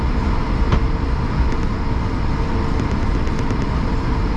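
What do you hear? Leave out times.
Steady cabin noise of an Airbus A220 taxiing, heard from inside the cabin: the Pratt & Whitney PW1500G geared turbofans running at low power, a low rumble with a steady hum over it.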